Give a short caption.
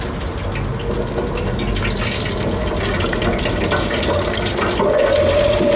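Breaded hot dogs frying in a deep fryer.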